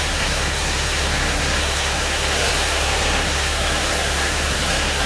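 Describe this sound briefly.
Kubota compact tractor's diesel engine running steadily at idle while its LA534 front loader slowly moves a load on pallet forks.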